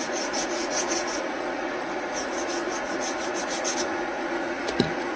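Knife sawing through mutton pieces in quick rasping strokes, several a second, in two runs, over a steady hum; a single sharp click about four and a half seconds in.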